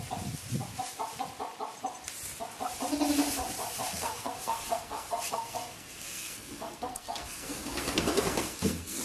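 Chickens clucking over and over in short, stuttering notes, with hay rustling under moving animals. A goat kid starts bleating near the end.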